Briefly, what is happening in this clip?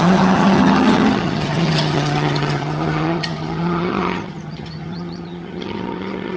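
Historic rally car driven hard past on a gravel forest stage.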